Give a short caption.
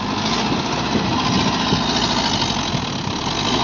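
Mahindra Yuvo diesel tractor engine running steadily as the mud-clogged tractor, rotavator attached, works through deep paddy-field mud at the edge of the bank.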